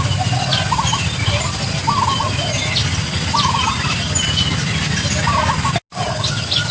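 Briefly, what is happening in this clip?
Birds calling outdoors.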